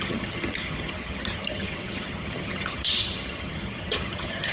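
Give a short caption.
Eating sounds from a seafood boil of crab legs.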